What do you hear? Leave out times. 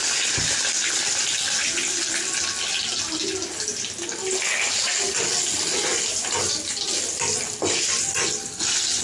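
Panch phoron seeds and bay leaves sizzling in hot oil in a kadai.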